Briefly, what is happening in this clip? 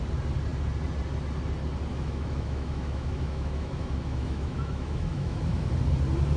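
Gillig BRT transit bus under way, heard from inside the passenger cabin.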